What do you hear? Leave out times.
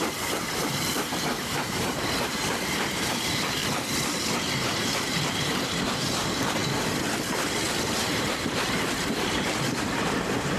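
A steam locomotive passes close by hauling a goods train.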